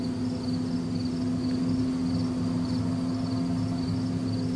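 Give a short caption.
Crickets chirping in a steady, even rhythm over a steady low hum.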